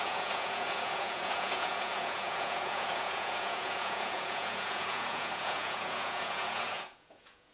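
The Melitta CI Touch bean-to-cup machine's built-in grinder grinding coffee beans at the start of a drink: a steady motor whir that cuts off suddenly about six and a half seconds in. A short click follows near the end.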